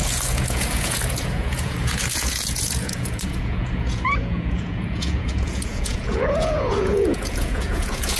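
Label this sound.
cat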